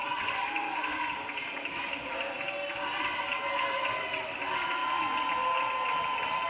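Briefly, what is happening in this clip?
Several basketballs being dribbled on a hardwood gym floor during warm-ups, the bounces overlapping, with voices echoing in the hall.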